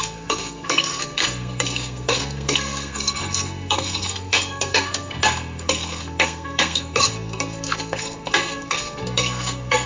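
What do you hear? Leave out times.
A metal ladle stirring and scraping a thick masala paste around a stainless steel pot, with frequent irregular clinks as it knocks against the pot's sides and bottom.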